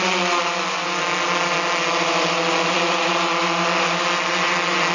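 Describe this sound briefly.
Multirotor camera drone's motors and propellers whining steadily.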